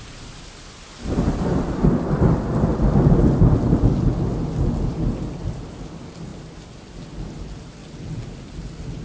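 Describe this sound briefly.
Thunderstorm: steady rain under rolling thunder.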